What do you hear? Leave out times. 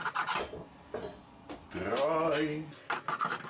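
Steel circular saw blades clinking and clattering as they are handled and set onto a wooden blade rack, a run of sharp metallic clicks.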